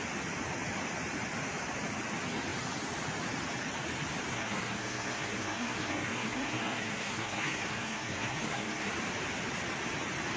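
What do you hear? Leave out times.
Fast, muddy floodwater of a river in spate rushing past a bridge pier: a steady, unbroken rush of churning water.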